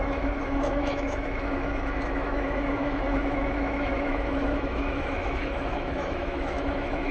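Scale RC crawler's electric motor and gearbox whining steadily as it drives, at an even pitch.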